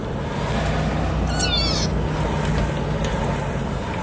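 Road and engine rumble inside a moving car's cabin. About one and a half seconds in comes one brief, high, wavering squeal.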